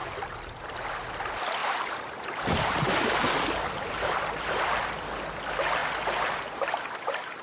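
Water rushing and splashing in surges, with a fizzy crackle; a fresh surge starts sharply about two and a half seconds in and then slowly dies away.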